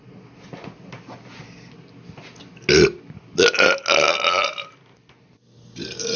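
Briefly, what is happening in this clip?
A man belching over and over.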